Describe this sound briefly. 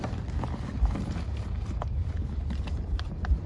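Rustling and crinkling of a waterproof roll-top backpack being handled and its top opened, with scattered clicks and knocks, over a steady low rumble.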